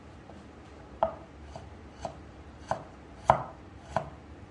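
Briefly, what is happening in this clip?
Kitchen knife slicing ginger on a wooden cutting board.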